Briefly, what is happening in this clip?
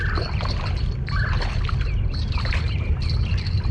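A small hooked carp splashing at the surface as it is reeled in to the bank, heard as scattered splashes and clicks.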